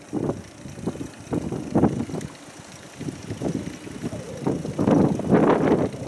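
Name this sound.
wind noise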